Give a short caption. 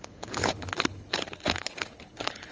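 Hultafors Hultan hatchet blade cutting along the backbone of a raw Cornish hen, crunching and cracking through the small rib bones in an irregular run of short snaps and crackles.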